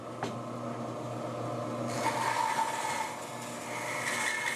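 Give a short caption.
Benchtop bandsaw running and cutting through a half-round of log to quarter it. The blade's rasping through the wood sits over the motor's steady hum.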